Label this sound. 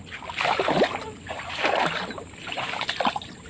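water splashing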